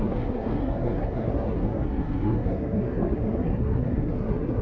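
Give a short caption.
Suzuki GSX-R 750's inline-four engine running under way, its pitch rising and falling as the throttle is worked, with wind rushing over the microphone.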